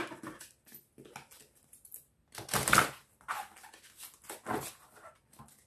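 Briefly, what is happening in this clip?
Tarot cards being shuffled by hand: a run of short rustling swishes.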